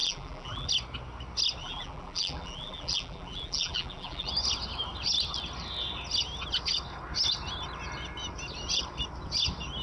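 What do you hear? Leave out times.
Birds chirping.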